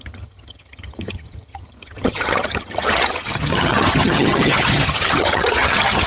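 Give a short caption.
Kayak paddling.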